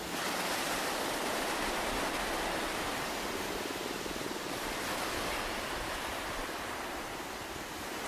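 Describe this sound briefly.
Ocean surf washing up a sandy beach.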